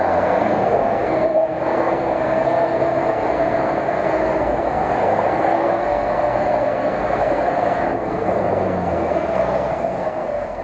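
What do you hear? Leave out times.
Mitsubishi L200 pickup's engine running hard under load as the truck crawls through mud and water, the revs rising and falling.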